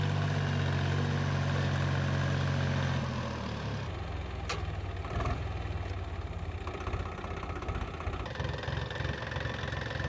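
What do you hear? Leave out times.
Swaraj 735 FE tractor's three-cylinder diesel engine running as it pulls a plough through the field, with a steady low engine note broken by a few abrupt changes where the shots are cut.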